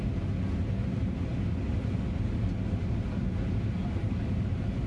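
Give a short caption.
Steady cabin noise of an Airbus A320-family jet airliner descending on approach: engine drone and rushing airflow heard from a window seat inside the cabin.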